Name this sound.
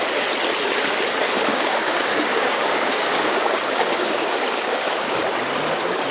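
river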